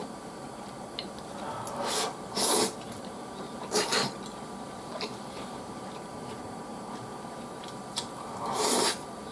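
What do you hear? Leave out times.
Eating with a metal spoon from a ceramic plate of tenshinhan.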